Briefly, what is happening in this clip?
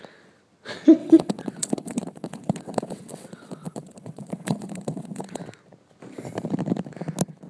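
Budgie clambering over the phone's microphone: its feet, beak and feathers scratch and tap against it in a run of close clicks and crackles.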